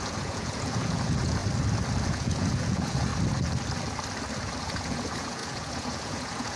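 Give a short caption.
Steady trickle of water running in a small muddy field ditch.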